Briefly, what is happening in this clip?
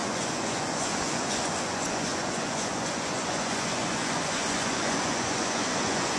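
Steady wash of ocean surf mixed with wind noise on the microphone.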